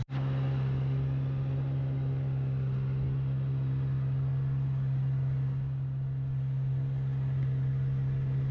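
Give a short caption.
Small outboard motor driving an inflatable dinghy at a steady speed.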